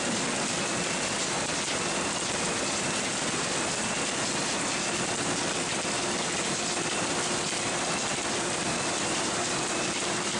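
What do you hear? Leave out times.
Onions tumbling over the turning rollers of an onion top-tailer, a steady dense rustle and rattle of dry skins and bulbs.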